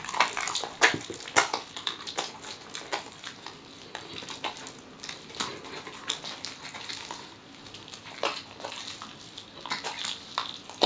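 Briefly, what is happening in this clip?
Welsh corgi chewing and tearing at a raw turkey wing: irregular wet smacking, crackling and crunching of skin and bone.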